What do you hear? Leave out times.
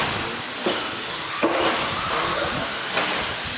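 Electric 1/10-scale RC stadium trucks racing: their motors whine and their tyres scrub on the track, with several sharp knocks as trucks land jumps.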